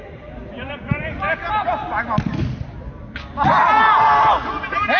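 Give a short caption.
Footballs being kicked on an outdoor pitch.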